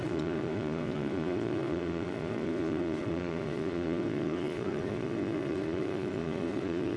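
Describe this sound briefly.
Boeing 737-700's CFM56-7B turbofan engines running at takeoff thrust, heard inside the cabin beside the wing through the takeoff roll, liftoff and climb-out: a loud, steady rush with several droning tones.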